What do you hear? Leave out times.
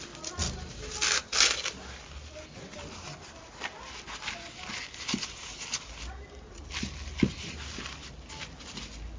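Paper napkin torn by hand.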